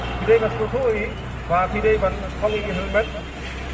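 A man speaking in Khasi through a handheld microphone, over a steady low hum.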